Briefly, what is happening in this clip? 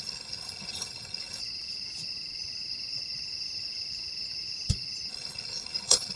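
Steady chorus of night insects, a continuous high shrill in two even bands.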